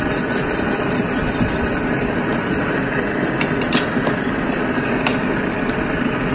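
Ground black pepper shaken from a shaker into a pan in quick taps, about five a second, stopping about 1.5 s in; then a wooden spoon stirring a thick tomato-sauce stew, with a few sharp knocks against the pan. A steady hum runs underneath.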